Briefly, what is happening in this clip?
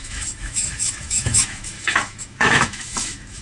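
Light kitchen clatter of dishes and utensils: a few scattered knocks and clinks.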